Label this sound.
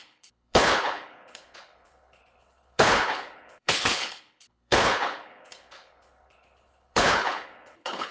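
suppressed rifle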